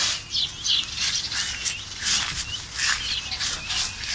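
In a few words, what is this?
chicks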